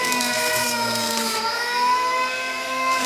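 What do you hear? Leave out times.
Makita handheld electric power planer cutting cedar: its motor whine sags in pitch each time the cutter roller bites into the wood, with a loud hiss of shavings during each of about four passes.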